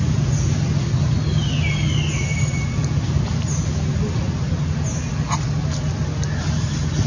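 Steady low motor hum, like a vehicle engine or road traffic, growing louder near the end. Short high chirps repeat every second or so, with one longer falling whistle about one and a half seconds in.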